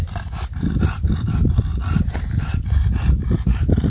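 A French bulldog panting quickly and close, about four breaths a second, over a low rumble.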